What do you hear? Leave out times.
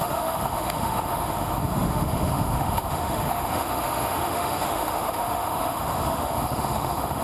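Adventure motorcycle running steadily at cruising speed on a gravel road, with wind and road noise.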